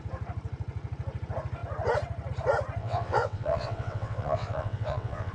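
Several dogs barking in short, sharp barks, thickest about two to three and a half seconds in, over an engine running steadily underneath.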